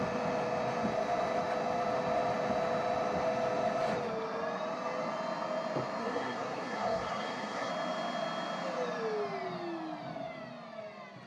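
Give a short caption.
Cheap household hoover (vacuum cleaner) running steadily while sucking dirty water out of a boat's bilge.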